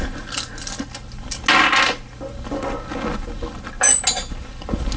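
Metal tools and hardware clinking and knocking about three times, with one short, high metallic ring about four seconds in.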